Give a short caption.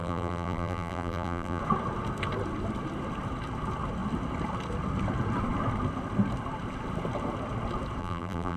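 Muffled underwater noise picked up by a camera in a waterproof housing.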